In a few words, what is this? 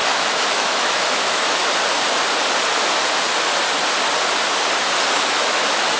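river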